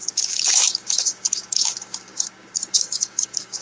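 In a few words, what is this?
card pack wrapper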